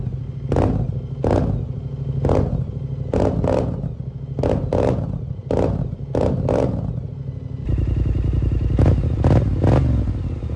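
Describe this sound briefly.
BMW C 650 maxi-scooter's parallel-twin engine blipped repeatedly through aftermarket silencers.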